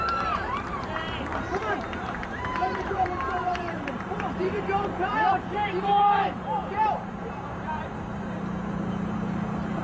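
Distant, overlapping shouts and calls from players and spectators around a soccer field, none of them clear words, loudest about six seconds in. A steady low hum comes in about four seconds in.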